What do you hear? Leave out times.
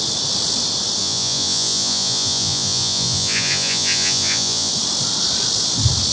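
Summer cicadas buzzing in a steady high drone that grows gradually louder.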